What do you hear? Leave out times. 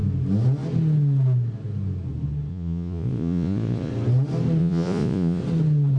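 Mitsubishi Eterna GTI's engine revved several times through a newly fitted NDK Pro Series exhaust with twin tips and a silencer. The note climbs and falls with each blip.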